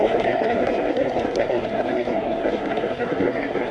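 Model train rolling along its track, heard from a camera riding on the train: a steady rumble of wheels on rail with a faint steady whine from the drive.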